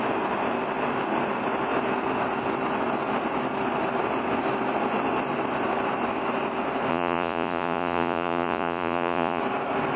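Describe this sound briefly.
Horizontal boring mill running steadily, its spindle and faceplate turning a shaft during a turning and facing pass. It makes a steady machine hum with one constant tone that neither rises nor falls.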